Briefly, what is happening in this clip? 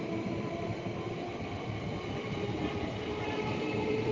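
Eastern Railway electric multiple unit (EMU) local train passing close by: steady running noise of the wheels on the rails.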